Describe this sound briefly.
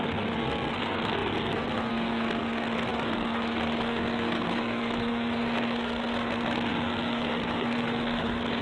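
Motorcycle engine running at a steady cruising speed, its even hum under a loud, steady rush of wind and road noise.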